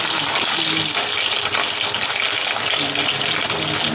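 Tilapia shallow-frying in hot soybean oil in a pan: a steady sizzle full of small crackling pops.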